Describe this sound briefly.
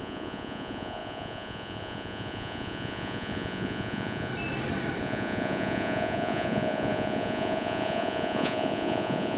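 E233 series electric multiple unit pulling out of a station: the motor hum rises in pitch as it gathers speed.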